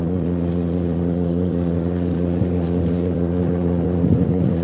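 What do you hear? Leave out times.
John Deere 17D mini excavator's diesel engine running at a steady speed as the machine tracks along a dirt trail.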